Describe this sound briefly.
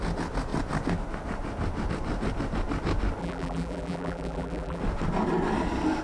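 Serrated bread knife sawing through the crusts of stacked white bread slices on a wooden cutting board, in quick, even back-and-forth strokes.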